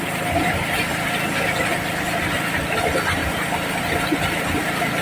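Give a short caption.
Small Robin gasoline engine running steadily at constant speed, driving a water pump.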